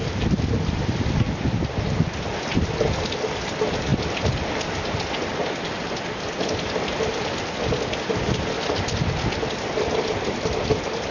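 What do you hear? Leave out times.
Hard rain pouring onto a swimming pool, paved patio and wooden fence: a dense, steady hiss of countless drops spattering on water and stone.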